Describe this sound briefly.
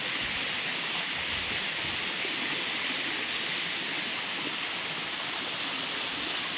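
Waterfall rushing steadily down a rock face, heard close up at its base.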